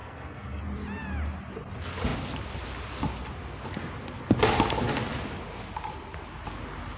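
A cat gives a short, high, thin mew about half a second in. Just before the middle comes the loudest sound, a sharp knock with rustling after it.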